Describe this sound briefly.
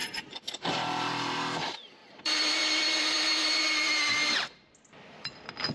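Power drill boring a pilot hole, running in bursts.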